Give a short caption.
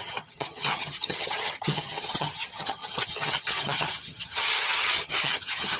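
Laptop packaging being unpacked by hand.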